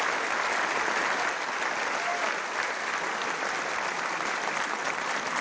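Audience applauding: many hands clapping in a dense, steady wash of sound.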